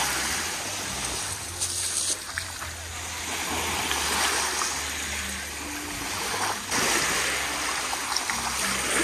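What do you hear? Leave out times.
Sea surf washing onto a beach.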